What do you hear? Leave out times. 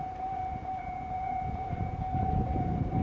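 Level crossing alarm ringing steadily as a Toyohashi Railway 1800 series electric train approaches.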